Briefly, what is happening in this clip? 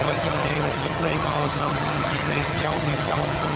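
A man talking continuously over a steady low background rumble.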